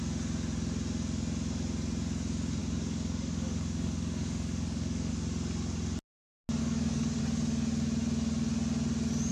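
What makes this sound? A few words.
motor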